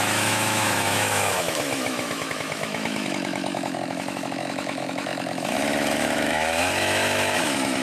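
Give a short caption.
Husqvarna 572xp 70cc two-stroke chainsaw running at high revs while cutting into a standing tree trunk.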